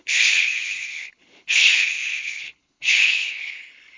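A man's heavy breaths close to the microphone: three noisy breaths, each about a second long, about one and a half seconds apart.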